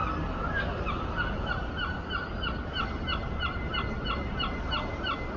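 Pedestrian crossing signal sounding a rapid run of short, falling 'pew' tones, about three a second, over steady street noise; this repeated signal means the green man is showing and it is safe to cross.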